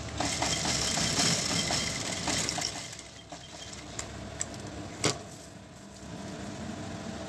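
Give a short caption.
Industrial single-needle lockstitch sewing machine stitching fabric in several short runs, with its motor humming steadily between them. A few sharp clicks and clatters are mixed in.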